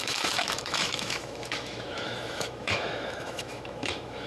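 Shiny trading-card pack wrapper crinkling as it is pulled off the cards, dying away after about a second, then a few sharp clicks and taps as the cards are handled.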